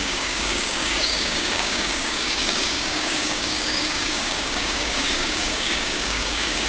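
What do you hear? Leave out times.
Steady outdoor background hiss with occasional faint bird chirps, and scattered light clicks of plastic toy vehicle parts being handled and snapped together.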